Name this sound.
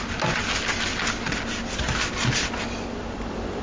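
food processor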